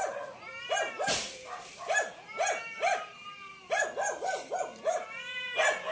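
Animal calls: runs of short yelps that rise and fall, several a second, broken by a few longer arching cries. A brief loud rush of noise comes about a second in.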